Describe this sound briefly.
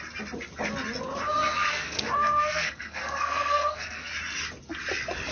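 A mixed flock of hens, mallard-type ducks and a domestic goose calling and scuffling as they crowd out of the coop.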